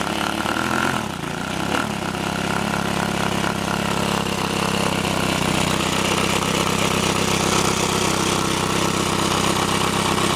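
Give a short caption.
A small 65 cc three-cylinder five-stroke engine running steadily; its central cylinder works on the exhaust gas pressure of the two outer cylinders.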